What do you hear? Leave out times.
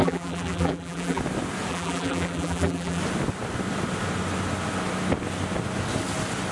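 Steady drone of a boat's engine under a constant wash of wind and water noise.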